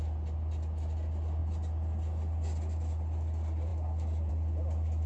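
Danubi road train carriage running along a road, heard from inside: a steady low drone of engine and rolling noise that gets louder right at the start and then holds.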